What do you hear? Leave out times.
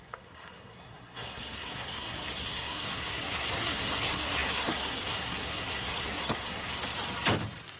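Renault 4 car driving on a dirt road.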